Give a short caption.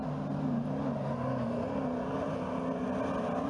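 Engines of old Soviet-built race trucks revving hard on a dirt track, their pitch rising and falling as they accelerate and back off.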